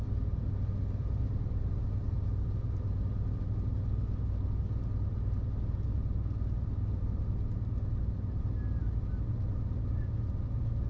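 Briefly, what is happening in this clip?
Heavy truck's diesel engine running steadily, an even low drone with no change in pitch.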